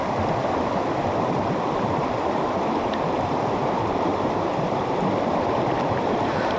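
Creek running high after days of rain: a steady rush of moving water.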